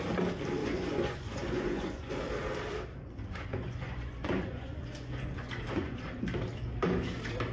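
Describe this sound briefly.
Running water on and off, with scattered clinks and knocks of household items.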